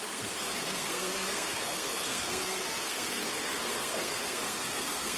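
Steady rush of a waterfall, an even hiss of falling water, with faint voices of people talking under it.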